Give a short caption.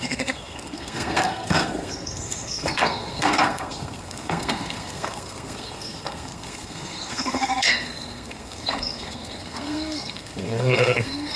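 Zwartbles sheep and lambs bleating on and off, a dozen or so separate calls.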